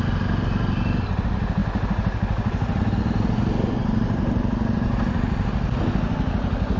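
Jawa 42 motorcycle's single-cylinder engine running at idle as the bike creeps along at walking pace, a steady, even exhaust beat.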